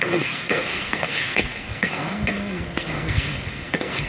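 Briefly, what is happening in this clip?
A spatula stirring and scraping food in a karahi over a wood fire, with sharp clacks of the spatula against the pan.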